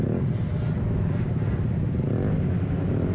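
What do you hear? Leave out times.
Engines of a large group of scooters and motorcycles running at low speed, several revving up and down at once, their rises and falls in pitch overlapping.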